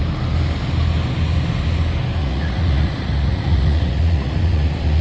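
Semi-truck diesel engine idling, a steady low rumble that throbs unevenly, with faint voices behind it.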